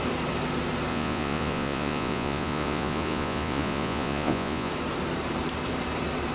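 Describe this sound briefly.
Steady low mechanical hum of running machinery.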